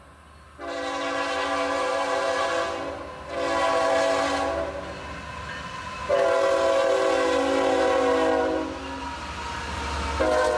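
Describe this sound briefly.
CSX freight locomotive's multi-chime air horn sounding a series of about five blasts of different lengths.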